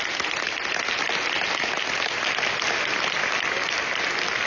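Audience breaking into applause, many hands clapping together in a dense, steady patter.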